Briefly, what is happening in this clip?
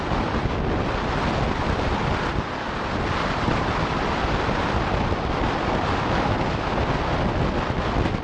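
Heavy wind buffeting on the microphone of a camera mounted on a moving BMW motorcycle.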